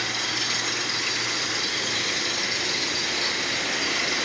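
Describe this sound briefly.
Compressor-powered borehole drilling rig running: a steady, loud machine noise with a hiss.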